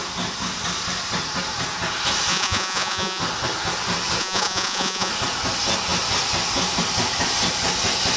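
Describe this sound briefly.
Steam tank locomotive pulling away with its coaches.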